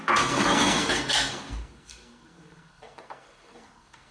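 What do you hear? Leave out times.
Kitchen clatter of pots, pans and utensils.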